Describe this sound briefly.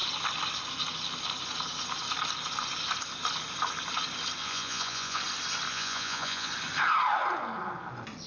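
La Marzocco Linea Mini steam wand: a short blast of steam as the wand is purged, a few light clicks.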